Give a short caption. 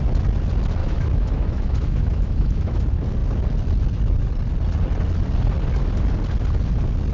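Loud, continuous deep rumble of an earthquake's shaking, with a rough noisy layer on top and no let-up.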